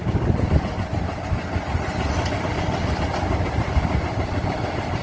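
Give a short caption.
Diesel demolition plant, excavators and a mobile concrete crusher, running with a steady low drone and a fast rattle.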